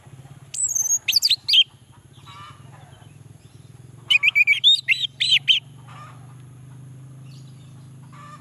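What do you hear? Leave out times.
Male orange-headed thrush singing in short bursts of fast, varied whistled notes.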